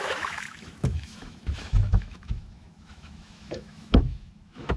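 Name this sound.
water splash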